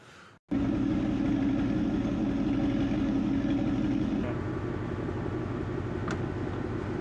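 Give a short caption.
Ford Mustang GT running steadily.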